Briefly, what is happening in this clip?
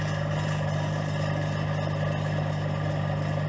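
Tractor engine running steadily under way, heard from a camera mounted beside its exhaust stack.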